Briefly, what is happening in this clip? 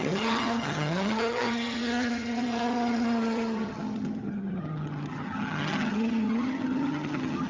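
Rally cars driven flat out, one after another: engines revving high and dropping again with each gear change and lift, over and over, with tyres skidding on the loose surface.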